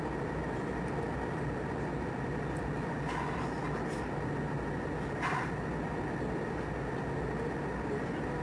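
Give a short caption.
Steady roar of an Airbus A320's jet engines and rushing air, heard inside the cabin at a window seat by the engine, with a steady whine in the roar.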